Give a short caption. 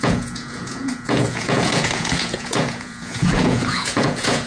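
Plastic bag of shredded cheese crinkling and rustling irregularly as a hand reaches in and pulls out cheese, with scattered small clicks.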